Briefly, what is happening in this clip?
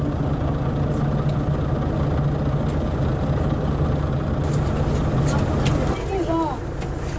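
Ikarus EAG E95 bus's diesel engine heard from inside the cabin, running steadily as the bus drives.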